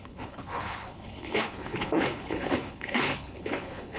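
Chewing of a crunchy caramel popcorn and chocolate and vanilla cereal snack mix: soft, faint crunches about every half second in the second half.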